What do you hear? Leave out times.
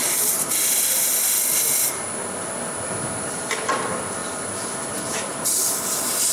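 A hand tool working a spinning wooden piece on a woodturning lathe.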